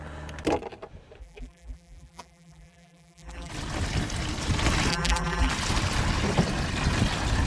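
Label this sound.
pouring water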